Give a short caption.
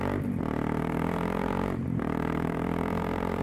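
Honda CRF250M's single-cylinder four-stroke engine through a Yoshimura road-legal exhaust, pulling through the gears: the pitch climbs between short breaks at each shift. Later the revs run steadier.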